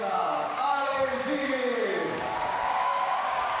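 A man's voice trails off and falls in pitch over the first two seconds. Then the crowd in a gymnastics arena applauds and murmurs.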